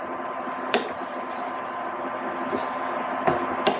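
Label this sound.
spatula stirring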